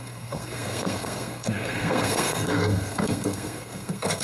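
SKS rifle's steel trigger assembly being handled and fitted down into the receiver: light metal clicks and scraping, with a couple of sharp knocks near the end.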